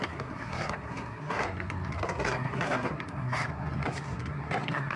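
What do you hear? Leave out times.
A Rottweiler chewing and crushing a plastic jug, making irregular crackling crunches of the plastic, over a low steady hum.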